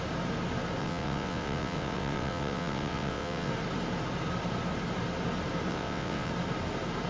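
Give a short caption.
Beef fat boiling in water in a wok during tallow rendering, over a constant mechanical hum.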